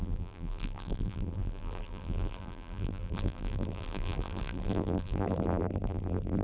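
Wind buffeting the camera microphone on a mountain bike ride, with the tyres rolling over dirt and rock and the bike rattling over bumps. The noise grows louder about two-thirds of the way through as the bike runs down the slope.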